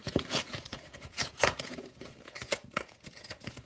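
Cardboard toy box being opened by hand and plastic packaging crinkling as a plastic ball is pulled out. The sound is irregular rustles, scrapes and clicks.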